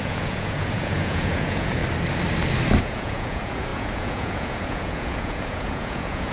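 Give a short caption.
Creek in flood after heavy rain.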